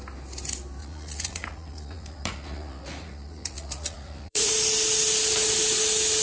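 Small knife slicing shallots held in the hand, faint crisp clicks. About four seconds in, a pressure cooker on a gas flame takes over, louder: a steady hiss of steam escaping at its weight valve, with a steady tone under it, the cooker up to pressure.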